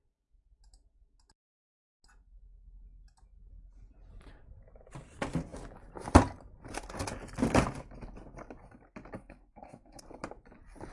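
Small clicks, knocks and rattles of tools and phone parts as an iPhone 6s logic board is taken out of its housing on the workbench: a few faint ticks at first, then a busier run of knocks from about five seconds in, the sharpest about six seconds in.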